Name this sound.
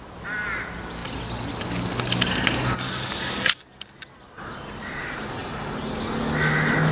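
birds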